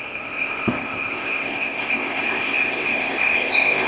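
Passenger train running along the coastal line, heard from aboard: a steady high wheel squeal over the rumble of the carriage, growing louder.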